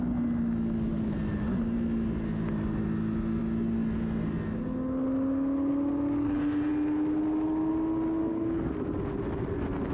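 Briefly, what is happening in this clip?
Triumph Daytona 675R's three-cylinder engine heard from a camera mounted on the bike.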